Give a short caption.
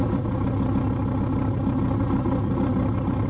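Dodge Viper's 8.4-litre V10 idling steadily, an even low exhaust note with a fine rapid pulse.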